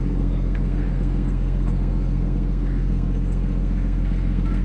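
Fishing trawler's inboard diesel engine running steadily under way: a loud, even low drone with a fast regular throb.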